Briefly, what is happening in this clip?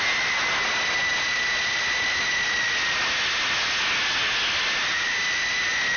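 Ducted micro FPV quadcopter's Emax 1106 brushless motors and 2-inch props in flight, heard from the onboard camera. A high-pitched whine runs over a steady hiss.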